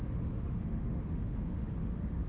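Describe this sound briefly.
Airbus A319 cabin noise on final approach: a steady rumble of engines and airflow.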